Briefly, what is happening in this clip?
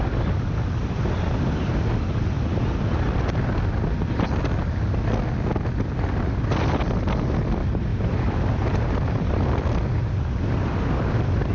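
Wind buffeting the microphone on a speedboat running fast across open sea, a steady low rumble underneath.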